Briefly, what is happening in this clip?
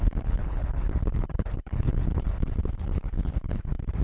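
Jet engines of a wide-body airliner running close by, a loud, steady low rumble, with wind buffeting the microphone.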